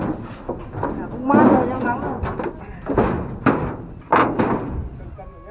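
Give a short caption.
Indistinct talking in short bursts, with a few sharp knocks and thumps from people climbing aboard a metal boat with a plank deck.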